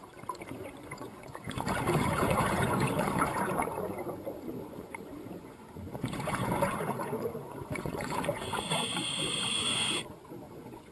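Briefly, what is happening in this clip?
Scuba diver breathing through a regulator underwater.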